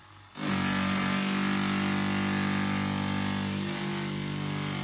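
Corded electric rotary hammer drilling into the metal casing of an ATM, starting abruptly about half a second in, running steadily for about five seconds, then stopping.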